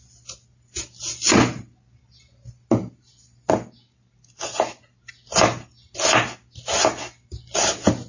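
Kitchen knife cutting through a peeled onion and striking a wooden cutting board: about ten irregular strokes, the loudest about one and a half seconds in.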